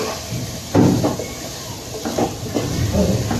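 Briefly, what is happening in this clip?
Wooden spatula stirring and scraping sweet potato pieces in a nonstick pot, with scattered light knocks against the pot over a steady low sizzle of the pieces frying in ghee.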